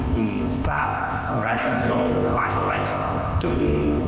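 A man speaking, with one short sharp tap about a second in.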